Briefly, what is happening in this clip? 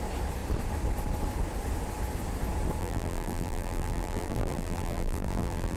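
Mumbai suburban local train running at speed, heard from on board: a steady, loud rumble and rush of wheels on rail, with a handful of sharp clacks over rail joints.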